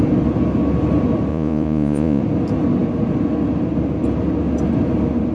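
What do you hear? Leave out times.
Steady cabin rumble of an Airbus A350-900 descending on approach, heard from a window seat beside the wing: airflow noise and its Rolls-Royce Trent XWB turbofan running, with a faint steady hum over the deep rumble.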